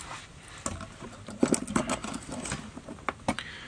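Small scratches and sharp light clicks of fly-tying tools being handled at the vise, a Velcro dubbing brush among them, mostly between about one and three and a half seconds in.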